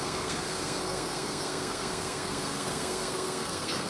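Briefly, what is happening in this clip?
Preet 987 combine harvesters' diesel engines running steadily, an even mechanical hum.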